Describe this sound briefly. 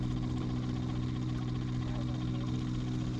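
Steady low hum at a constant pitch, like an engine or electrical equipment running without change.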